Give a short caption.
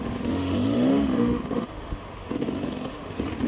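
Dirt bike engine running under way, revving up and easing off again and again, its pitch rising and falling with the throttle. A steady high-pitched whine sits underneath throughout.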